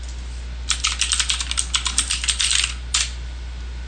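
Computer keyboard typing: a quick run of keystrokes lasting about two seconds, starting about a second in, then one more click shortly after.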